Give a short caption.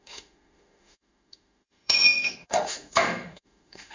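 Intermittent scraping, rubbing and clicking as cooked fish is handled on a stone plate.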